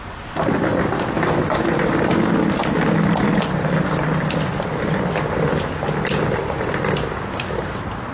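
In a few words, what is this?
suitcase wheels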